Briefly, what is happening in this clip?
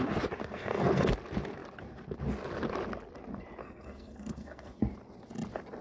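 Dry straw nesting rustling and crackling as a hand works through it around a broken eggshell.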